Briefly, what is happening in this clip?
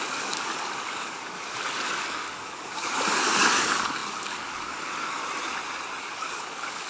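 Ocean waves breaking on a beach.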